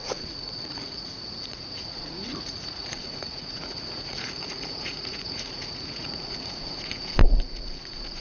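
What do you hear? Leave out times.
Insects buzzing steadily on one high note, with faint rustling as a cord is tied off at a tree in dry leaf litter.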